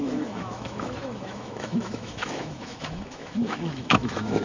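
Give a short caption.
Low, quiet voices of people talking nearby.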